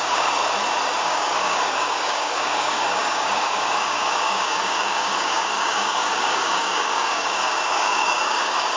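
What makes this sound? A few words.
hair dryer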